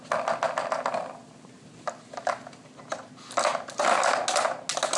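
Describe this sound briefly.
Plastic paw-pad lids of a Kyjen Paw Hide dog treat puzzle clicking, rattling and scraping as a small dog noses and paws at them to find a hidden treat.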